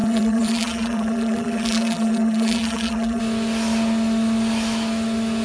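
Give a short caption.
High-speed pantograph test rig running.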